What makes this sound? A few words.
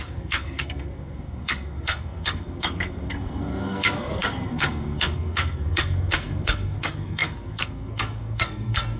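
hammer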